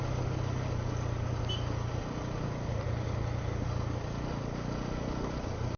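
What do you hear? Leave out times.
Motorcycle engine running steadily at an even pitch, with no revving.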